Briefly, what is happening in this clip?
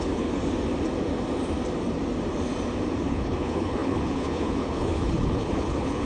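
Jet airliner engines running at taxi power close by, a steady noise that hardly changes.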